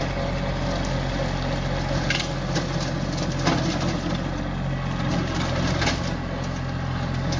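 Kubota compact tractor's diesel engine running steadily as it drives through cut brush, with several sharp cracks of sticks and branches snapping.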